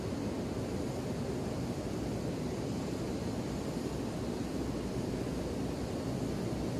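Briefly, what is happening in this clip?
Steady rushing of flowing river water, an even hiss and rumble with no distinct events in it.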